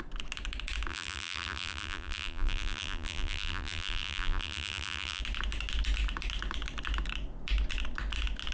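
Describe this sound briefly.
Continuous fast typing on a gasket-mounted Matrix ME mechanical keyboard with SP-Star Meteor White switches, GMK keycaps and a flex-cut aluminium plate: a dense stream of key clacks.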